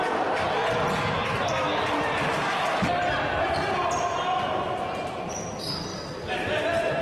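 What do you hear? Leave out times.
Futsal game in a large indoor sports hall: players and spectators shouting over each other while the ball is kicked and bounces on the wooden court, with many short sharp sounds throughout.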